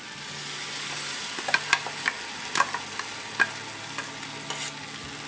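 Ground coconut masala paste going into a kadai of hot fried onions, sizzling with a steady hiss, while a steel ladle scrapes the paste out of a steel vessel with several sharp metal clicks.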